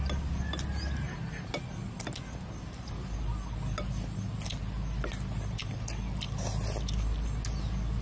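Eating sounds: a dozen or so short sharp clicks of spoons against a soup bowl and lip-smacking chewing, scattered irregularly, over a steady low rumble.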